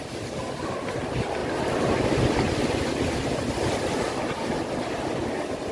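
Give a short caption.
Sea surf washing against a rocky shore, with wind buffeting the microphone.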